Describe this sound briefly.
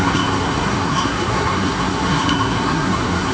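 Steady rushing hum of a Holle Bolle Gijs vacuum waste bin, air being drawn through its open mouth.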